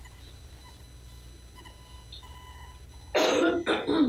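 A person coughing, two loud coughs close together near the end, over a quiet steady room hum.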